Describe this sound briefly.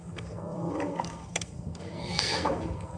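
Water washing and gurgling along the hull of a small wooden sailboat under sail, over a steady low rumble, with scattered light clicks and knocks.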